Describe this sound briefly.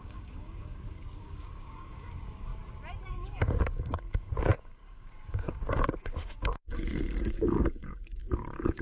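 Water sloshing and gurgling around a camera in a closed waterproof housing as it goes under and moves underwater.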